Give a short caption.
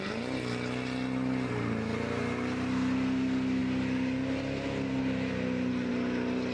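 Duramax turbo-diesel V8 pickup doing a burnout.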